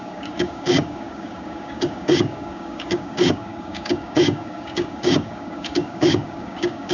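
Stepper motor on an X2 CNC mill's X axis making short jog moves: a brief buzz about once a second, some in quick pairs. Each is a small step of the table, the kind used for checking backlash against a dial indicator.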